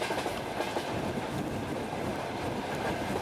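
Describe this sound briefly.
Passenger train running along the line, heard from an open carriage window: a steady rush of wheel and rail noise with clickety-clack over the rail joints.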